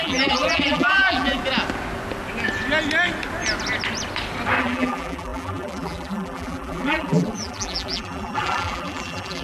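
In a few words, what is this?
cricket bat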